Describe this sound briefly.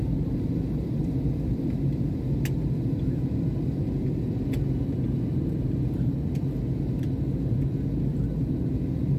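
Airliner cabin noise during the final approach and landing: a steady, loud low rumble of the jet engines and airflow heard from a seat by the wing.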